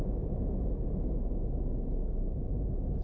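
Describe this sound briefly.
Mazda MX-5 RF's four-cylinder petrol engine and tyre noise heard from inside the car while driving: a steady low rumble.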